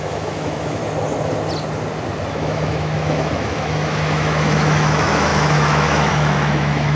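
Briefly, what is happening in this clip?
A diesel-hauled passenger train passing close on the track.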